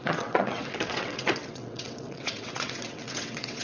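Foil wrapper of a Pokémon card booster pack crinkling as it is handled and opened, in a string of short, irregular crackles.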